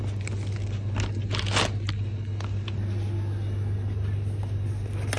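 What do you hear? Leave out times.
Supermarket ambience: a steady low hum with a few sharp clicks and rattles from a shopping cart and grocery packages being handled.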